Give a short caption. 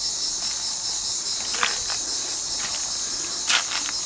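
A chorus of cicadas keeps up a steady high-pitched buzz.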